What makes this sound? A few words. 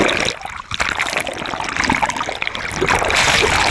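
surf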